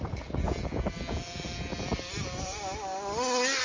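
Two-stroke petrol engine of a 1/5-scale HPI Baja 5T RC truck, running low and uneven at first, then revving with a wavering, rising pitch. It is loudest near the end as the truck passes close.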